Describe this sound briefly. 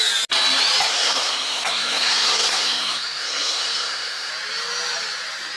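Angle grinder with a sanding disc grinding across the flat steel face of a leaf-spring cleaver blade.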